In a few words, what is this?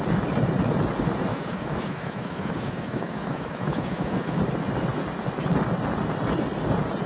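insects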